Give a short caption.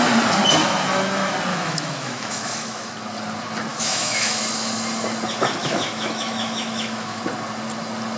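Rear-loading garbage truck.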